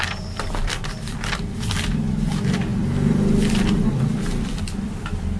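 Paper pages rustling and flicking as a notebook and loose sheets are leafed through, with a low rumble underneath that grows louder in the middle and then eases off.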